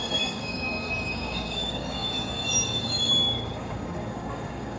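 Railway wheels squealing as a train moves slowly through the station tracks, over the steady rumble of the running train. The squeal is several high tones held together, and it fades out a little under four seconds in.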